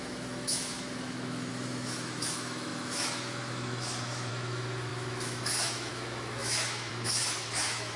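Steady low hum of running factory machinery, with about seven short, sharp hissing bursts scattered through it.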